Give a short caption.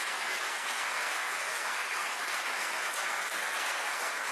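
An audience applauding: steady, sustained clapping from a full hall.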